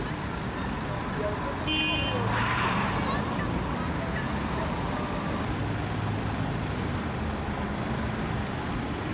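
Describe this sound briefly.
Steady road traffic noise with faint voices.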